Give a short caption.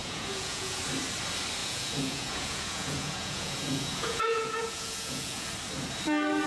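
Queensland Railways C17 class steam locomotive hissing steam steadily as it runs slowly into the platform.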